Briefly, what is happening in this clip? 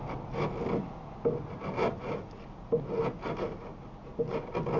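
Wood chisel held in both hands shaving hardened excess glue off the edges of plywood frames: a run of short, irregular scraping strokes.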